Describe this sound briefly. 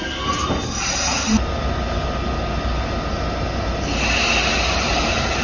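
Toei 10-300 series electric train moving slowly along a platform: a steady high-pitched wheel squeal over a low rumble.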